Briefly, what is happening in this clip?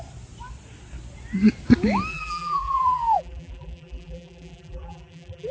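A young girl's voice making three long, high, drawn-out calls, each sliding down in pitch.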